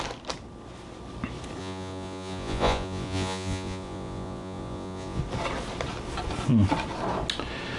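Soft rustling of a cotton T-shirt and its packaging as it is taken out of the box and unfolded, with one sharp tap about three seconds in.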